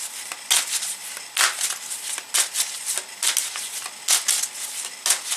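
A deck of cards being shuffled by hand, each stroke giving a crisp slap of cards, about once a second.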